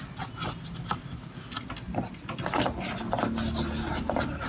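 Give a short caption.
Hands handling a cardboard gift box insert and a paper manual.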